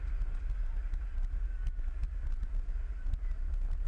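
Roller coaster train running on its track, recorded from on board: a steady low rumble with scattered faint clicks.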